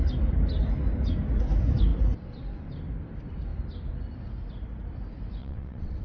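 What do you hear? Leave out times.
Outdoor ambience.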